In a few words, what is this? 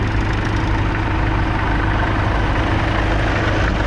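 tractor engine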